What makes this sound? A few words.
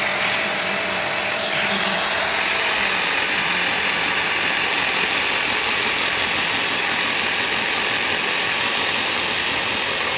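angle grinder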